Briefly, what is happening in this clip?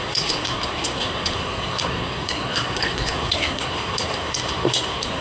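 Close-up chewing and biting of young green tamarind pods: an irregular run of short, sharp crunches and mouth clicks, over a faint steady hum.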